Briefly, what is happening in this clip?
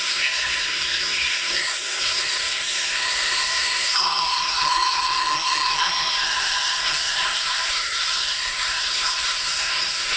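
Angle grinder with a thin cutting disc cutting through aluminium sheet.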